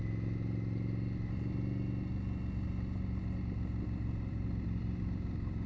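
The 2018 Indian Scout Bobber's V-twin engine, fitted with a Vance & Hines exhaust, running at a steady note while cruising, heard from the rider's seat.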